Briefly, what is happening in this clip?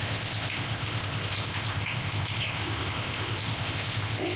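Battered chicken drumsticks deep-frying in hot oil in a pan over a flame kept a little below medium: a steady sizzle with many small scattered crackles and pops.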